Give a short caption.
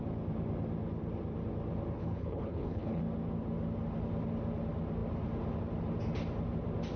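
Cummins L9 inline-six diesel engine with Allison B400R six-speed automatic of a New Flyer XD40 bus running under way, heard inside the rear of the cabin, its pitch stepping up and down several times.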